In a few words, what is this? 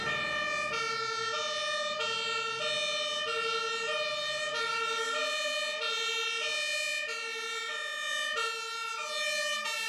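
fire truck siren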